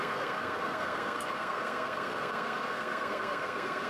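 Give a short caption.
Lodge and Shipley engine lathe running steadily with a constant tone, its cutting tool facing off the shoulder of a high-carbon steel bolt blank.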